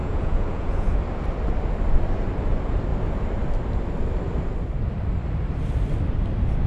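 Wind buffeting the microphone: a loud, rough, uneven rumble and rush with no pitched sound in it.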